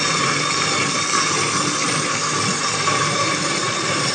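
Electric blender running steadily, grinding a wet spice paste of red chillies, shallots, garlic and candlenuts with a little water.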